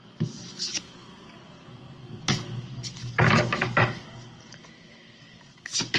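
Tarot cards being handled: light rustles and a sharp snap as cards are moved, a louder rustling burst in the middle, then a fast run of crisp flicks near the end as the deck is shuffled.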